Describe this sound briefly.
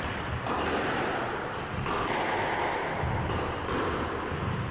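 Squash rally: the ball repeatedly smacking off racquets and the walls with a ringing echo, and brief high squeaks from shoes on the hardwood floor.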